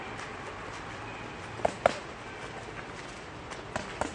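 Boxing gloves striking focus mitts in two quick pairs of punches: two sharp smacks about two seconds in, the second the loudest, and two more near the end.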